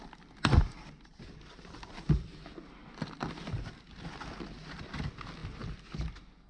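Bubble wrap and a cardboard box being handled: plastic crinkling and rustling, with two sharp knocks, one about half a second in and a louder-than-the-rest one about two seconds in.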